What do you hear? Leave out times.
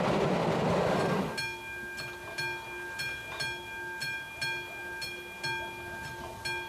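Steam-hauled train passing close by.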